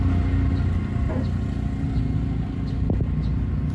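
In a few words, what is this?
motor vehicle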